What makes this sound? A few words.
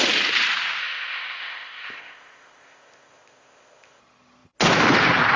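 rifle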